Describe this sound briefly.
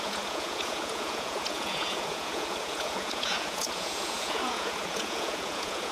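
Steady rush of a small rocky stream running over stones, with a few short, sharp crunches scattered through it as raw green guavas are bitten into.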